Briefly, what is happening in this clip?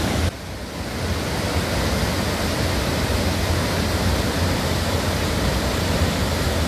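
Waterfall: a steady, loud rush of falling water.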